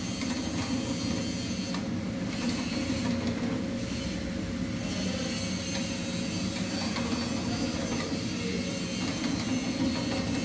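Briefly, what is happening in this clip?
Hand-cranked betel nut (supari) cutting machine running, with a continuous mechanical clatter from its gears and blade as it slices the nuts.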